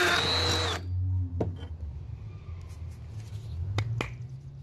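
Milwaukee M12 Fuel 2504-20 brushless hammer drill boring into a concrete block, its motor whine sagging and spinning down to a stop about a second in as the trigger is released. A few light knocks follow, the sharpest two close together near the end, as the block is handled.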